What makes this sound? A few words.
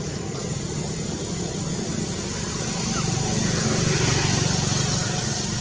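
background rumble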